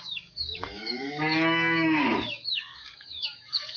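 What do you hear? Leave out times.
Chicks peeping continuously, a rapid stream of high falling peeps.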